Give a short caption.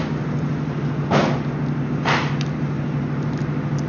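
A sheet of A4 paper being folded and pressed flat by hand.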